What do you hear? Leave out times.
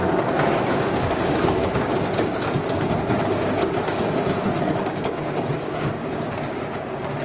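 O gauge model tank locomotive running on its track, hauling a string of goods wagons. There is a steady mechanical running noise with light clicking from the wheels on the rail.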